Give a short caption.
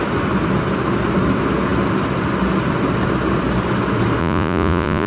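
Steady, even rushing noise of a ceiling fan running.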